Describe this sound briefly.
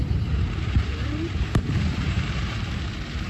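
Aerial fireworks shells bursting overhead.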